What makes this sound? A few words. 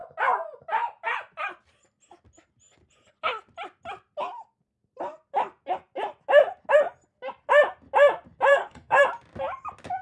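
dog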